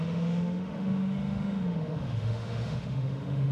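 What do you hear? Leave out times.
Ford Model T hot rod's engine approaching.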